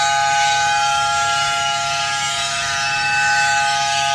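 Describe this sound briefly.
Federal Signal Thunderbolt 1000AT outdoor warning siren sounding a steady alert tone, swelling and easing only slightly in loudness. Its horn stays pointed one way because the rotator is broken.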